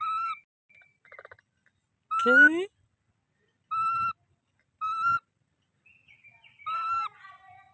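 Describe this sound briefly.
Baby macaque calling over and over.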